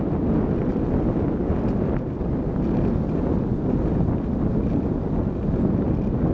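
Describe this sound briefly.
Car driving on a gravel road, heard from a camera mounted outside on the bonnet: a steady low rumble of wind buffeting the microphone over tyre and engine noise.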